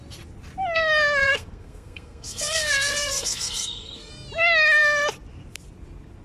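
A street cat meowing loudly four times, each call a short, wavering cry; the third call is the longest and has a rough, raspy edge.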